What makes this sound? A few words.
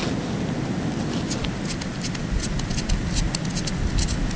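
fishing tackle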